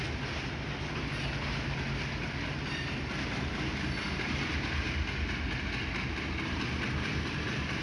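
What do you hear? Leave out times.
Sri Lanka Railways Class M10A diesel locomotive running steadily with a low drone as it pulls a train of coaches out of the station.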